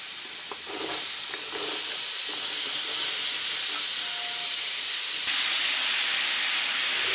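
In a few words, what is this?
frying food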